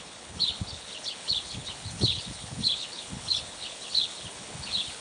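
A songbird calling over and over, short high chirps about one and a half times a second, with low irregular rumbles underneath.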